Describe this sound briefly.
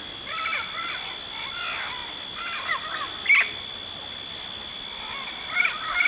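Yellow-faced parrots (Alipiopsitta xanthops) calling.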